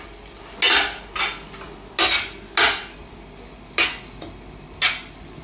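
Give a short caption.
Metal spatula stirring vegetables in a stainless steel pan, clinking and scraping against the metal at irregular intervals, over a soft frying sizzle.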